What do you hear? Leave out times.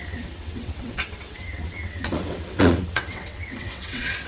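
A metal spoon stirring and scraping in a steel wok of hot milk as it is curdled into chhana.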